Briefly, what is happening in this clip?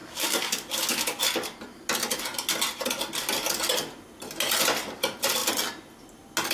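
A stainless measuring spoon stirs and scrapes inside a plastic measuring cup, mixing a miso-based seasoning sauce. It makes quick, repeated scraping and clicking strokes, with a few short pauses.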